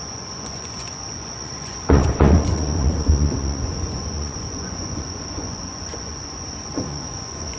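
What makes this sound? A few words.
fireworks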